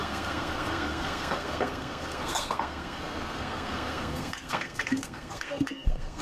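Stainless steel mixing bowls clinking and knocking as they are handled, a quick cluster of sharp knocks about four and a half seconds in, over a steady background noise.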